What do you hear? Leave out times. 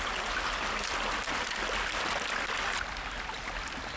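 Small rocky mountain creek running and trickling over stones.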